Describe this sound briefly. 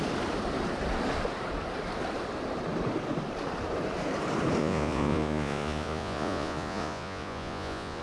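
Surf breaking and washing over the boulders of a rock jetty, a steady rushing with no single loud event, with wind buffeting the microphone.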